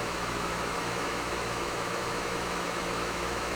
Sound effects > Other mechanisms, engines, machines
MACHFan-Blue Snowball Microphone, MCU Large, Turn On, Run, Off Nicholas Judy TDC
A large fan turning on, running and turning off.